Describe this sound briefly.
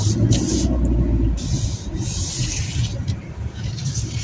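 Cabin sound of a Hyundai Santa Cruz pickup rolling slowly over a dirt forest trail: a steady low engine and road rumble.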